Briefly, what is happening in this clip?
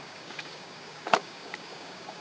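Steady low outdoor background hiss, with a few short sharp clicks.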